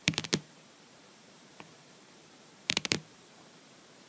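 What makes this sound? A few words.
fingernail tapping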